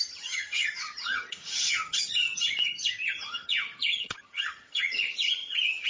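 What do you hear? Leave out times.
Samyong songbird singing gacor in fast 'tembak' style.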